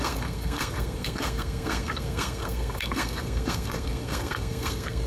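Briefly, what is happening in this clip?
Close-up chewing of crunchy Fruity Pebbles cereal in milk.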